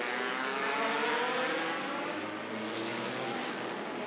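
Formula One cars racing past at high revs, their engine notes sliding down and up in pitch as they go by.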